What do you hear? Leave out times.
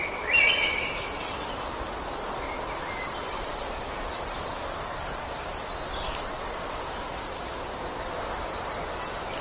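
Songbirds chirping and singing over a steady background hiss. A fast, high trill repeats through most of it.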